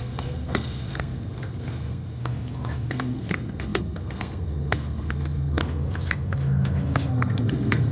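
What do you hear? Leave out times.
Metal spoon stirring a thin flour batter in a glass bowl, clicking and scraping against the glass many times at an irregular pace, over a steady low hum.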